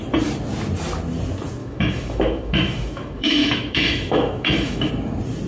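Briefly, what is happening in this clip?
Kitchen work.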